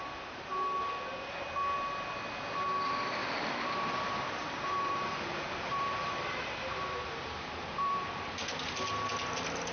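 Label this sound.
crossing bell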